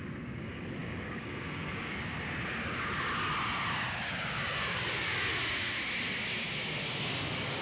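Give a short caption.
Airplane flying overhead.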